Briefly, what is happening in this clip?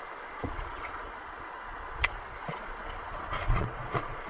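Shallow river water rushing steadily over rocks.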